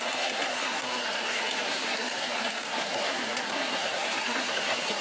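Ride-on miniature railway train running along its track, heard from on board: a steady mechanical running noise with scattered sharp clicks and rattles from the wheels and track.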